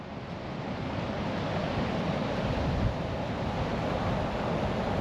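Ocean surf washing onto the beach in a steady, even rush, with wind buffeting the microphone.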